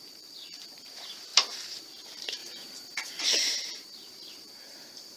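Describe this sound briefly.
Pigeons pecking corn from a wooden trough feeder and the loft floor.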